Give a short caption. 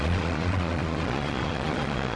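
Fire department apparatus and an ambulance on the move in street traffic: engine and road noise.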